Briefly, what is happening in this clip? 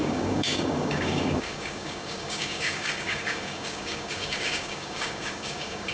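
Two sharp clinks of a glass mixing bowl.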